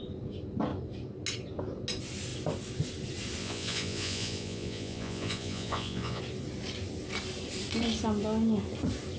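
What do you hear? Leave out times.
Metal spoon clinking and scraping against a ceramic plate as food is spooned out, in a series of separate clicks.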